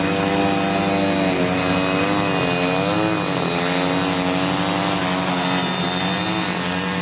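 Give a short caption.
OFM Hoist-700 quadcopter's motors and propellers running in a hover.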